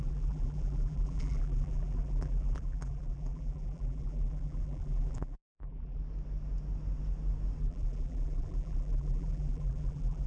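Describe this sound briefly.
UAZ-2206 van driving at a steady speed, heard from inside the cabin as a steady low engine and drivetrain rumble with road noise.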